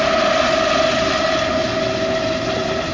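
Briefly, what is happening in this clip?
Air ambulance helicopter in flight.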